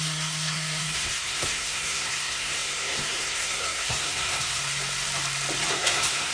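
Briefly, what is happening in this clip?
Pork belly cubes sizzling in a frying pan as they are stirred with a silicone spatula.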